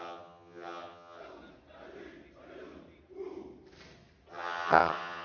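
A large group of Indonesian Army soldiers shouting a military yel-yel chant in unison. Short rhythmic shouts come about every two-thirds of a second, then one longer, louder shout about four and a half seconds in.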